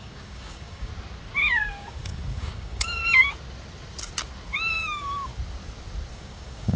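Cat meowing three times: a falling meow, a higher, flatter one, then one that rises and holds. A brief low, rough sound comes near the end.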